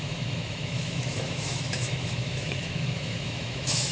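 Steady low background hum with a few faint clicks of comic books being handled. Near the end comes a brief papery swish as books are slid out of the cardboard shipping box.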